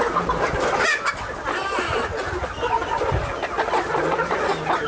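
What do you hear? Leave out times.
A large flock of desi chickens, hens and roosters, clucking continuously with many overlapping calls.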